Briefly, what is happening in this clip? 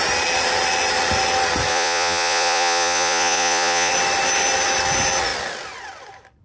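SDS drill running steadily as it bores a fixing hole in a wall.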